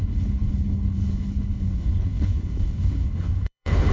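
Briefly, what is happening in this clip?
Steady low road rumble heard from inside a moving car.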